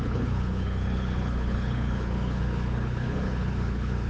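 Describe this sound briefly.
ATV engine running steadily as it is ridden, with a faint high whine above it that wavers up and down in pitch.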